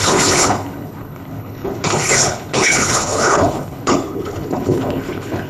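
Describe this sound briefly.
Metal spatula scraping and stirring a thick mixture of roasted wheat flour, ghee and melting jaggery around a metal kadai.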